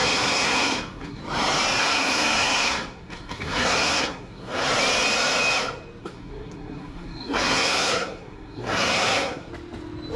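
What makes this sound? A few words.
power tool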